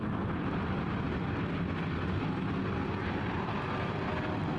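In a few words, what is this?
race cars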